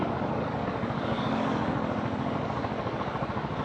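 Motorcycle riding at speed: steady wind rush over the microphone with the engine's even hum underneath.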